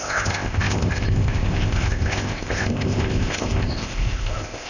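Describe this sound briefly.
Mountain bike riding fast down a rough dirt singletrack: the bike rattles and clatters over the ground in quick irregular clicks, with wind rumbling on the phone's microphone.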